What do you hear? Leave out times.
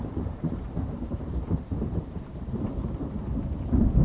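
Rumbling, crackling noise with uneven swells, like a thunderstorm.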